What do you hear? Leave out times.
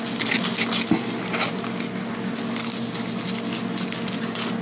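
Small clear plastic bags of glitter crinkling as they are handled.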